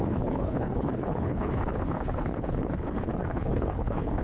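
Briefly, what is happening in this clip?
Speedboat under way, its engine running beneath loud wind buffeting on the microphone.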